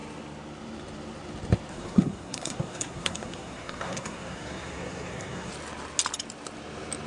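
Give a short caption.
Brass line-set coupler fittings clicking and clinking against each other and the copper tubing as they are threaded together by hand: scattered light metallic ticks.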